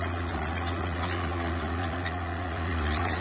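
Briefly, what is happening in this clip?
Small crawler bulldozer's diesel engine running steadily under load as the machine pushes dirt, with a deep, continuous hum.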